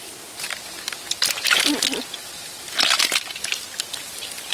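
Wet mud squelching and crackling as hands dig into a muddy hole and grip a fish, in two short bursts about a second and a half apart.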